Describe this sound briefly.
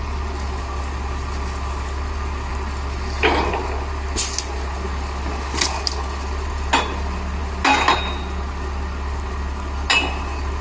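Valtra 8550 tractor's diesel engine running steadily to power a Kronos forestry crane loading branches. Over it come about half a dozen sharp knocks and clanks from the crane and grapple.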